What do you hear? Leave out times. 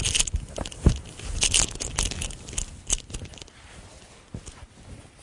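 Shirt fabric rustling and crackling loudly as a long-sleeve cotton shirt is pulled off over the head, with many sharp rubbing clicks.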